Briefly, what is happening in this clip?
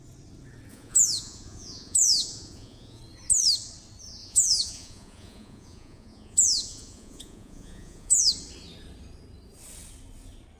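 Female white-eye (pleci) calling.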